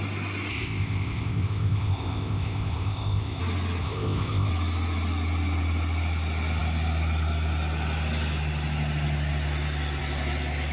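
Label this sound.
truck engine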